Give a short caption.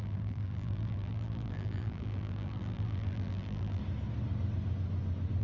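Departing BNSF diesel-electric freight locomotives at work, hauling a double-stack intermodal train, with a steady deep rumble that grows louder as they approach.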